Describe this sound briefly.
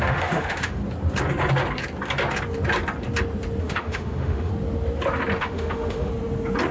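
Cat 308 excavator running under a steady hum, with rocks knocking and clattering irregularly as the bucket handles and places riprap stone.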